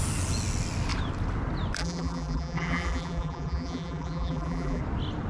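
A fishing cast: line hissing off the reel for about a second and a half, then a single sharp click about one and a half seconds in, over a low steady rumble.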